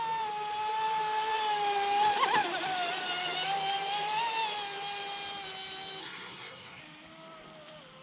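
Radio-controlled Pro Boat Impulse 32 deep-vee boat running across the water, its brushless electric motor and drive giving a high, steady whine. The whine is loudest about two and a half seconds in, then fades and falls in pitch over the last few seconds.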